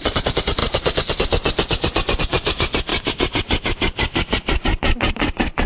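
Helicopter rotor blades chopping: a fast, even thudding that slows slightly as the helicopter sets down, then cuts off suddenly near the end.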